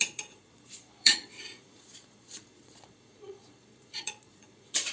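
Metal spoon clinking against a ceramic soup bowl while stirring the soup: several scattered clinks, the loudest about a second in and another near the end.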